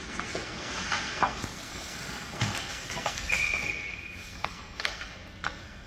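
Ice hockey play heard in a rink: skates scraping, with sharp clacks and knocks of sticks and puck against the boards. About three seconds in, a referee's whistle is blown once, a high steady tone lasting just under a second.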